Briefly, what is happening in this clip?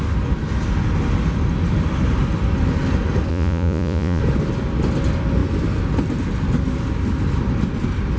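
Freight train rolling past close by.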